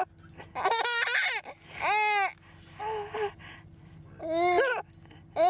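A baby laughing and squealing in about six short high-pitched bursts, the pitch arching up and down within each.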